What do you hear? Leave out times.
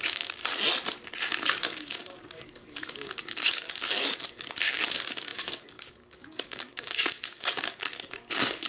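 Foil trading-card pack wrappers being torn open and crinkled by hand, in repeated bouts of rustling and tearing with short pauses between packs.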